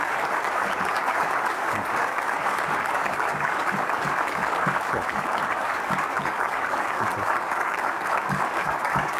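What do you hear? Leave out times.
Audience applause: a large crowd clapping at a steady level throughout.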